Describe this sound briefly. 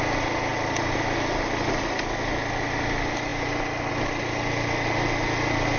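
Kawasaki KLR 650's single-cylinder four-stroke engine running steadily while riding over loose rock.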